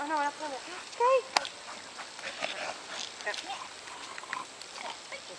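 A small Pomeranian-type dog giving two short, high whining calls that rise and fall in pitch, the second and louder a little under one and a half seconds in.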